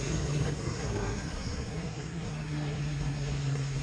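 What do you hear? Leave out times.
Triumph Daytona 675 inline three-cylinder engine under way, repeatedly revving up and dropping in pitch as it shifts through the gears, with wind rushing over the microphone.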